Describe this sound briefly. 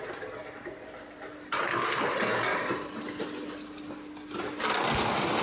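Drum wood chipper running.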